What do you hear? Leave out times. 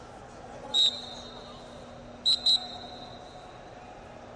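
Referee's whistle blowing over steady hall chatter.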